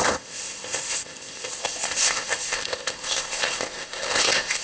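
Cardboard CPU retail box being handled and its factory seal broken open: scattered clicks, scrapes and crinkles of card and paper, with a sharp knock about four seconds in.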